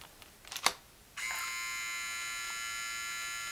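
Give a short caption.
Scattered sharp clicks and snips of steel nail clippers cutting fingernails, mixed with the plinks of water dripping into a sink.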